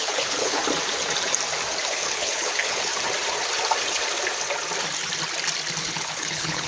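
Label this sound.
stream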